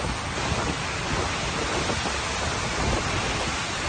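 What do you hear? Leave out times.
Steady, even rush of tropical-storm rain and wind, with a rumbling low end that rises and falls.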